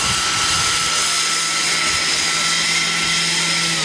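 Radio-controlled scale model of a Eurocopter EC135 helicopter, its drive and rotor making a steady high whine while it hovers low and sets down. Near the end the whine starts to drop in pitch as it spools down after landing.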